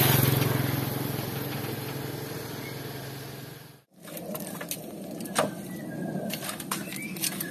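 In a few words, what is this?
truck engine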